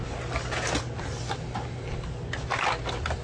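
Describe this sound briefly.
Blister-packed Hot Wheels cars on their cardboard backing cards being handled and slid out of a cardboard shipping case.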